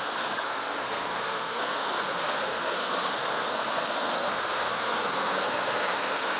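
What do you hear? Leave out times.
Creek water gushing in a small white-water cascade.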